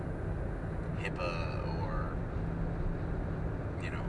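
Steady low road and engine rumble inside a moving car's cabin, with a short stretch of a voice a little over a second in.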